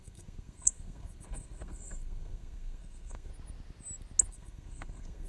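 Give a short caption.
Northern cardinal nestlings begging: a continuous run of thin, very high peeps.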